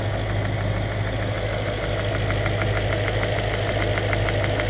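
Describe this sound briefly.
Audi S4 4.2 V8 (BBK) engine idling with a rapid, even tapping from the intake manifold, which comes from the runner-length flap ticking under the pulsing intake air.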